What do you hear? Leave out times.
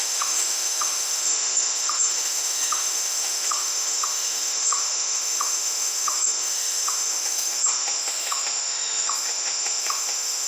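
Crickets trilling in a steady high chorus.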